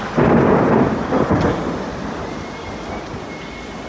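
A clap of thunder: a sudden loud crack about half a second in, rumbling on with a couple of further peaks and dying away about halfway through.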